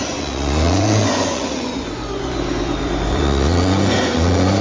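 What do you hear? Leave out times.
1993 International DT466 inline-six turbo diesel on a test stand, being test-run. Its throttle is blipped over and over.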